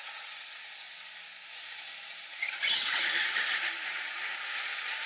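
Radio-controlled toy car's drive motor and gears whirring as its wheels spin, a steady whirr that grows much louder about three seconds in.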